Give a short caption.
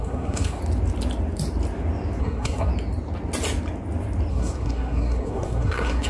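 Close-up eating by hand: chewing with frequent short wet mouth clicks and smacks at irregular intervals, and fingers squishing rice and chicken curry on a steel plate while pulling meat from chicken bones. A steady low hum runs underneath.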